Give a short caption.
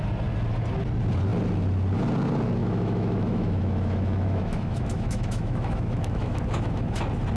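Stock car's V8 engine running, its low note shifting a little in pitch.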